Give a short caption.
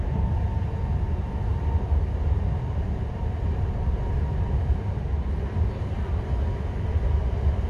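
Steady running noise inside a moving passenger train: a low rumble of wheels on the track.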